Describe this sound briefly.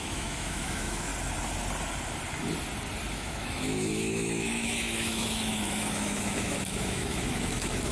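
Road traffic noise.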